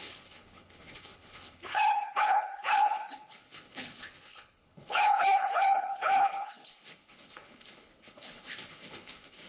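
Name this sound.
dog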